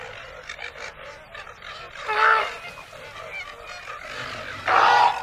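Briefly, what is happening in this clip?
Flamingos honking.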